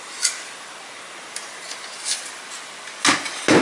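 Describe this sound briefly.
Hand tools and small hard parts being handled during a repair: scattered clicks, taps and short scrapes.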